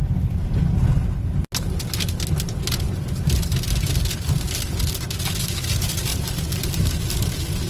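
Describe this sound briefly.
Steady low rumble of a car's tyres and engine heard inside the cabin while driving.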